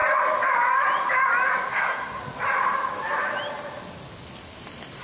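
Rabbit hounds baying on a rabbit's trail: about six drawn-out bawls coming in quick succession, fading away about four seconds in.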